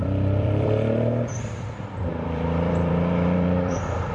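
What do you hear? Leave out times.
Nissan 300ZX twin turbo's 3.0 L V6 through an HKS Hi-Power cat-back exhaust, accelerating hard and driving past. Engine pitch rises through the gears and drops at each shift, over several drive-bys cut together.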